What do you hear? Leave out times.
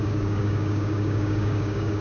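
Cabin drone of a Diamond DA42 VI twin in flight, with its two Austro AE300 turbo-diesel engines and propellers running steadily. It is heard from inside the cockpit as a constant low hum with a steady tone in it.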